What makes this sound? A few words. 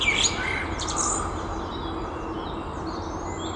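blackbird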